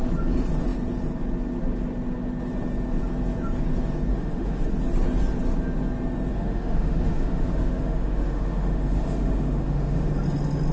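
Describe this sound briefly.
Cabin sound of an Isuzu Novociti Life midibus driving: a steady diesel engine drone over road rumble.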